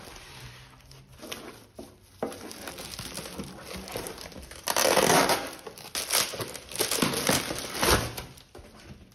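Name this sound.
plastic packaging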